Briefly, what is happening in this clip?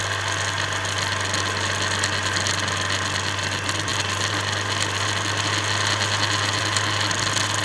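Motorcycle engine running steadily while riding at road speed, heard from the bike itself, with a steady low hum and road noise.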